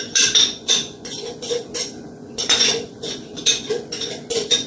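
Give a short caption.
Kitchen clatter.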